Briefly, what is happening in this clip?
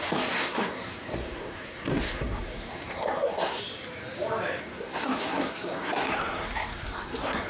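Baseball trading cards handled by hand: a run of light clicks and slaps as cards are flipped through and set down.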